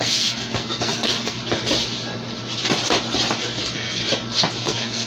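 Irregular soft slaps and knocks of two people sparring hand to hand: punches and blocks landing on arms and body, with shuffling movement, over a steady low hum.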